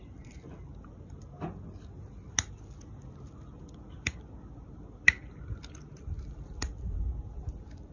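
Sharp single clicks, about five of them spaced irregularly, the loudest just past the middle, over a faint low rumble that grows near the end.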